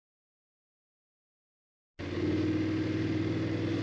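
Dead silence for about two seconds, then the BMW F850GS's parallel-twin engine cuts back in abruptly, running steadily under way.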